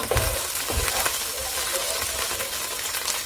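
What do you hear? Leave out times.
Chicken pieces frying in hot oil in a pot, a steady sizzle throughout, with a few sharp knocks of a slotted spoon against the pot as the pieces are lifted out.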